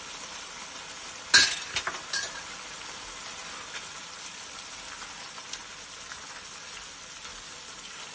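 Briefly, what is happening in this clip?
Hairy gourd strips and glass noodles sizzling as they are stir-fried in a wok, with a spatula stirring and scraping through them.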